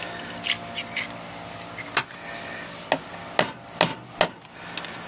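A raw egg being tapped to crack it open: five sharp knocks, the last three quick and loudest.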